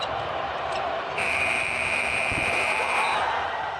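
Basketball arena's game-ending buzzer sounding one steady tone for about two seconds, the buzzer going as the winning shot is taken. It sounds over a din of court noise and voices, with a low thump about halfway through.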